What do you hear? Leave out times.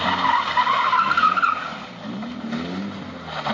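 Rally hatchback's engine revving hard, its pitch climbing and dropping again and again through gear changes and lifts.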